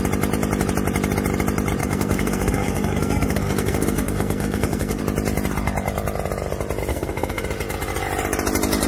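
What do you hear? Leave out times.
A Stihl brush cutter's small two-stroke engine idling steadily.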